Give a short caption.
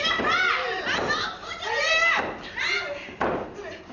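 High-pitched women's voices shouting in short, repeated calls during a pro-wrestling submission hold.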